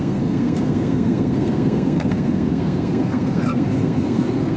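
Jet airliner cabin noise in flight: a loud, steady, deep rumble of engines and rushing air heard from inside the cabin.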